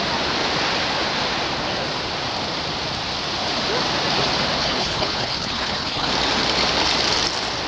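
Sea surf breaking on the beach: a steady rushing wash of waves, swelling louder about six and a half seconds in and dropping back suddenly near the end.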